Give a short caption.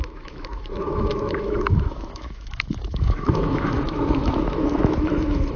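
Muffled underwater noise heard through a submerged phone microphone.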